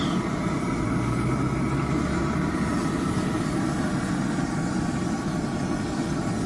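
Z Grills pellet grill running during its burn-in, a steady hum from its fan and fire with no change in pitch.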